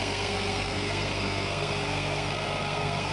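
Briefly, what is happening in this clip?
Farmtrac 60 tractor's diesel engine running steadily under load as it pulls a trolley loaded with soil: a deep, even engine note that holds constant throughout.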